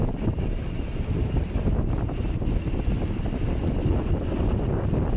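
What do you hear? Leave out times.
Strong wind buffeting the microphone over the low, steady rumble of a bus's diesel engine.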